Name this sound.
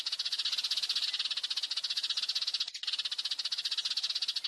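sparrow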